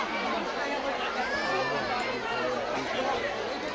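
Many people talking at once: a steady, loud chatter of overlapping voices, with no single clear speaker.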